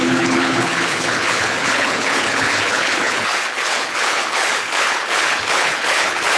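Large audience applauding: many hands clapping, which about halfway through falls into a steady rhythm of clapping in unison.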